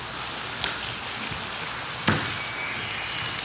Matobamachi, Yahatanishi Ward, Kitakyushu, Fukuoka, Japan - Kyūdō Practice
Sony WM-D6C / Sony XII 46 / Roland CS-10EM
福岡県, 日本, 10 June 2020, 11:12